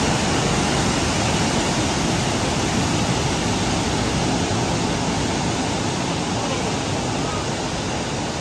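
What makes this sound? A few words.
waterfall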